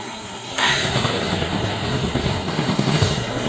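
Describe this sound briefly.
Bajaj Pulsar 220F single-cylinder engine starting.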